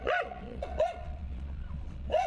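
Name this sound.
dog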